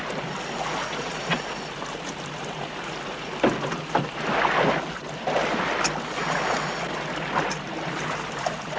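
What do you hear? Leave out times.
Sea water sloshing and splashing against the side of a boat, with scattered irregular splashes and knocks as scuba divers go into the water beside the hull.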